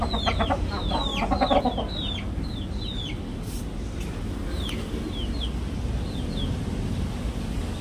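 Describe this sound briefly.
Chickens in a yard clucking, with many short, high, falling chirps repeating throughout.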